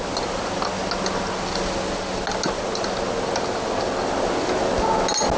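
Scattered light clicks and ticks of a hand tool on the lower-unit bolts of a Yamaha 6 hp four-stroke outboard, with one louder knock about five seconds in.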